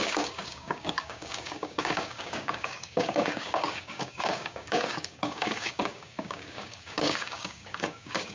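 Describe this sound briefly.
A bare hand mixing raw chicken pieces into a yogurt and ginger-garlic marinade in a plastic tub: irregular wet squishes and knocks of the meat against the tub, a few of them louder.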